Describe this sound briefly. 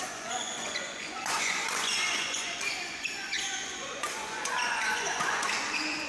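Badminton rackets striking shuttlecocks in a fast multi-shuttle drill.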